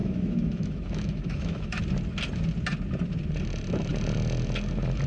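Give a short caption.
A 4x4's engine runs steadily under load while its tyres crunch along a rough gravel track, heard from inside the vehicle. Scattered sharp clicks and knocks, bunched in two spells, come from stones and the bumpy surface.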